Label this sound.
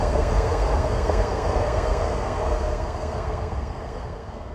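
elevated train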